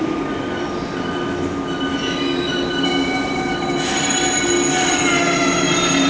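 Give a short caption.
JR 185-series electric train running on the line, with steady low tones under a general rumble.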